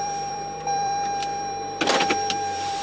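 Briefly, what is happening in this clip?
Car's warning chime.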